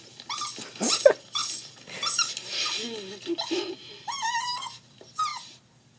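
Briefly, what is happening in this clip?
Puppy whining and crying, played back from a video through a device speaker: a long run of short, high, wavering whimpers and yelps, one after another.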